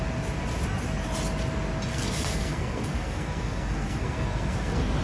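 Steady low rumble of background noise with a few faint ticks.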